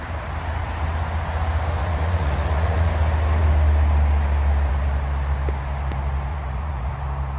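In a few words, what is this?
vehicle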